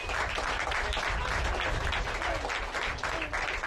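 Crowd applauding, many hands clapping at once, with wind rumbling on the microphone.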